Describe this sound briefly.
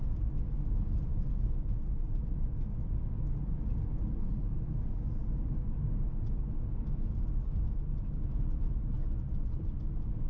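Steady low rumble of a car driving along a road: tyre and engine noise with no break.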